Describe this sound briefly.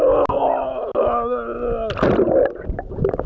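A person's voice in held, wavering tones.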